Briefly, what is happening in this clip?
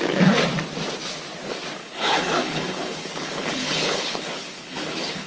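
Zipper of a Gore-Tex USMC improved bivy bag being pulled closed from inside, in several rough strokes mixed with rustling of the bag's fabric.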